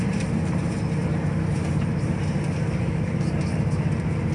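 Steady rumble of a moving diesel passenger train heard from inside the carriage: a low engine hum over the running noise of wheels on the track.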